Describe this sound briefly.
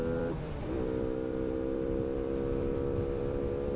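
Honda Wave underbone motorcycle with a '54' big-bore engine build, heard from the rider's seat under hard acceleration.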